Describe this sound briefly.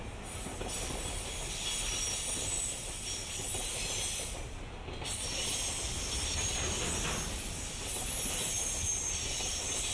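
Freight train rolling past, its steel wheels squealing in a high, wavering screech over a steady low rumble.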